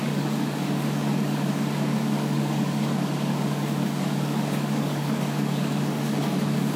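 A steady low hum with an even hiss over it, unchanging throughout, like a fan or appliance running.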